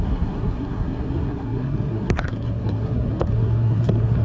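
Boat motor running, a steady low hum that comes in about one and a half seconds in and grows louder, with a few sharp clicks over it.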